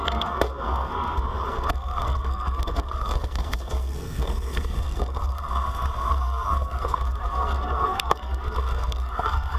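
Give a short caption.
Yamaha PW-X mid-drive e-bike motor whining under pedal assist as the bike is ridden, mixed with heavy wind rushing over the handlebar-mounted microphone and knobby tyres rolling.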